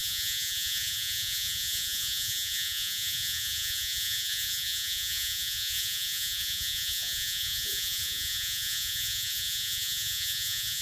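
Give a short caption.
A steady, high-pitched hiss that does not change or break.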